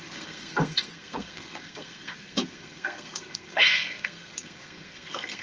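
Wood fire crackling in a small sheet-metal stove: scattered sharp pops and snaps, with a short hiss about three and a half seconds in.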